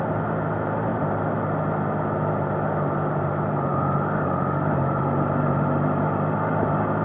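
Triumph Trident 660's inline three-cylinder engine running at low revs as the bike rolls slowly, a steady engine note that grows slightly louder in the second half.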